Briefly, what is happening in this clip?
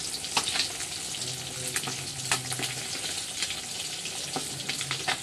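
Pieces of fish shallow-frying in hot oil in a metal kadai: a steady sizzle with frequent crackles and pops of spitting oil.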